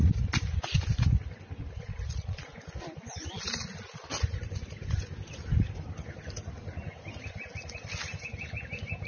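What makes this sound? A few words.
footsteps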